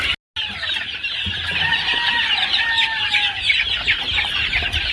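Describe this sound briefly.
A large flock of young gamefowl chickens clucking and calling all at once, in a dense, unbroken chorus.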